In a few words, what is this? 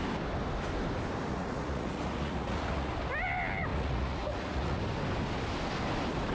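ocean waves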